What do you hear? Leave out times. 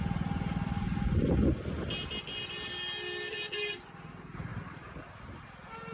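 Motor-vehicle engine and road noise in city traffic.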